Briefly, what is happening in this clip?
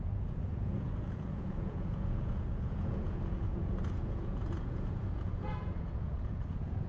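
Busy street traffic, with a steady rumble of passing engines.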